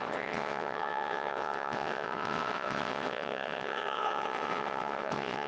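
A basketball bouncing on a court, irregular sharp thuds over the overlapping voices of players and spectators.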